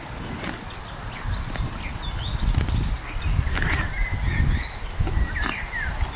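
Scottish Highland cow grazing, tearing grass in a few crisp rips. The loudest rip comes about three and a half seconds in.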